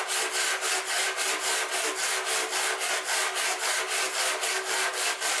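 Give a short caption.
Hand backsaw cutting through the wooden keel timber's leading edge.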